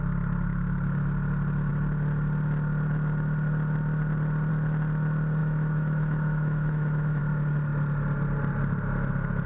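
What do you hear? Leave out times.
Ducati motorcycle engine running steadily at cruising speed.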